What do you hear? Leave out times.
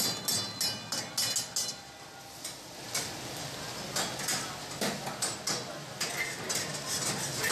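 A metal ladle repeatedly clanks and scrapes against an iron karahi wok as lamb pieces are stirred and fried in fat, with a steady sizzling hiss underneath.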